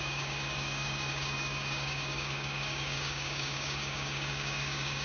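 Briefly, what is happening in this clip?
Hydro-vac truck's engine and vacuum blower running at a steady, loud drone with a constant low hum, the suction line pulling air and soil from an excavation hole.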